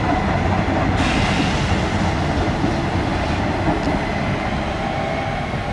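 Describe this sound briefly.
Trenitalia regional electric multiple unit pulling through the station, its traction motors giving a whine that rises steadily in pitch as it gathers speed over the rumble of the wheels on the rails.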